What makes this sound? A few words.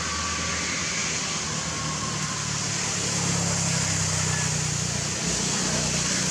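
vehicle engine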